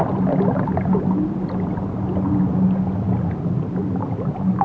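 Underwater ambience: a steady low hum with bubbling and gurgling.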